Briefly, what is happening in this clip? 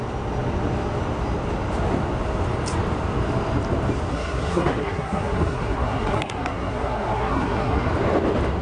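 Keikyu New 1000 series electric train heard from inside the car while accelerating.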